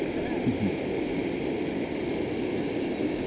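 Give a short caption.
Steady rush of river water pouring down a smooth rock chute into a pool.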